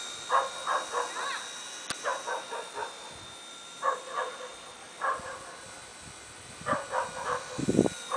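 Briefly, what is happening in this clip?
Blade mCP X V2 micro RC helicopter's electric motors and rotors whining steadily overhead, the pitch dipping and recovering now and then as it manoeuvres.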